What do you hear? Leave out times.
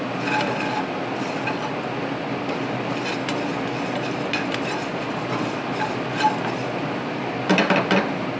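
A spatula stirring and scraping cumin seeds, coriander seeds and salt as they dry-roast in a nonstick frying pan.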